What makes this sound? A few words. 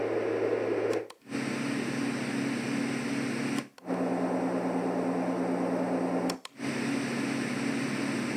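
white noise machine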